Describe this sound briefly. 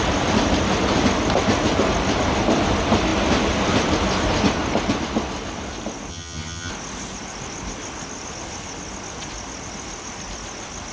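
Express train hauled by a WAP-4 electric locomotive running through at speed, its coach wheels clattering over the rail joints in a regular clickety-clack.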